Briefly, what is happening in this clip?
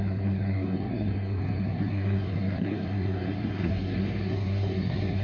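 Tractor engine and New Holland ProBelt round baler at work, a steady low drone.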